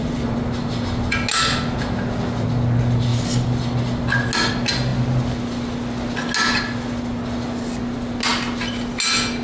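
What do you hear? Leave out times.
Small 13-gauge steel pieces and a steel combination square being set down and shifted on a work surface: about ten sharp metallic clinks at uneven intervals.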